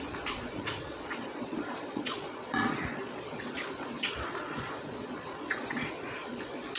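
Eating by hand: wet chewing and mouth sounds and fingers squishing goat curry and rice on a plate, with scattered small clicks and a sharper knock about three seconds in.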